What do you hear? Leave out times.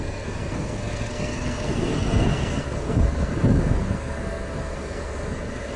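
Motorcycle running along at road speed, its engine rumble mixed with wind noise on the microphone.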